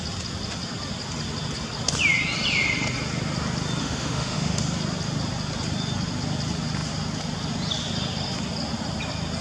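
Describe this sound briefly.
Steady outdoor background noise with a low hum and a high, even drone.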